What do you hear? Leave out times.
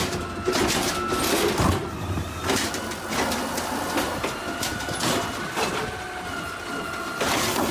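Automated side-loader garbage truck working a cart pickup: a steady hydraulic whine runs under repeated metallic clanks and knocks as the arm grabs, lifts and dumps a cart.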